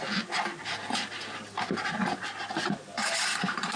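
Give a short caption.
Light handling noise from hands on a Tarot 680 Pro hexacopter's plastic canopy and frame: scattered soft clicks and taps.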